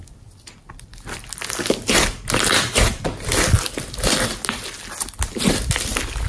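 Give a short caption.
Hands kneading and squeezing a large lump of slime mixed with foam beads: irregular sticky crackles and pops in uneven bursts.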